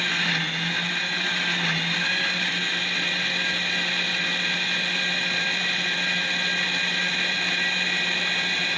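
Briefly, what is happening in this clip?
Electric countertop blender running steadily at full speed, blending melon, milk and ice into a shake, with a constant motor whine.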